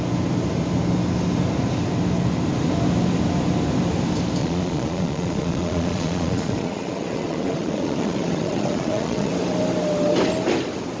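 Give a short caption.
Steady low hum of heavy vehicle engines and machinery running.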